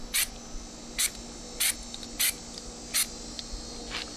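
Aerosol bedliner spray can hissing in short bursts as the coating is sprayed onto a wheel rim: five quick sprays about two-thirds of a second apart, then two fainter ones near the end.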